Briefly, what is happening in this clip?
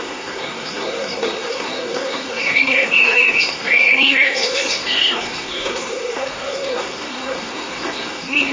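Red-vented bulbul calling.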